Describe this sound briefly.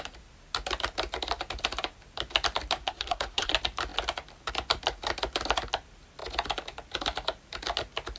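Continuous typing on a ROYCHE Disney Mickey Mouse retro membrane keyboard with round typewriter-style keycaps.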